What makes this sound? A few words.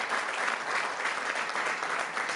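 applause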